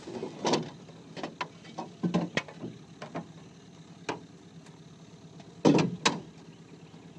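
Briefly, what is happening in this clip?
Scattered knocks and clunks of a trotline being hauled in and handled aboard a small boat.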